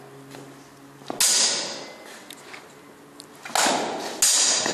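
Steel longswords striking in full-contact armoured combat: three ringing metal clashes, one about one and a half seconds in and two close together near the end, each followed by a fading ring.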